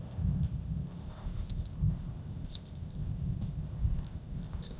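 Tape being pulled and pressed down over a sheet of paper on a table: scattered small crackles and clicks of tape and paper, over a steady low hum.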